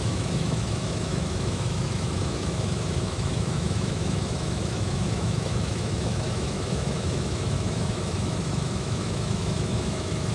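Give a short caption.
Boat engine running steadily, a low rumble under a constant rushing hiss.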